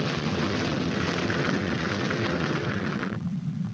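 Tornado wind noise: a loud, steady rushing noise that cuts off suddenly a little over three seconds in, leaving a low rumble.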